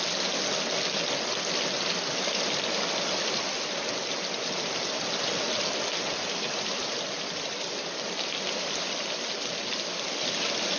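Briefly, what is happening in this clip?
Heavy rain falling steadily, a dense, even hiss of drops.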